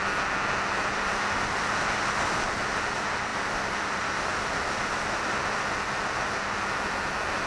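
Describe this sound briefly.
RC model airplane's motor and propeller heard through the camera mounted on the plane: a steady drone with a low hum under rushing air noise.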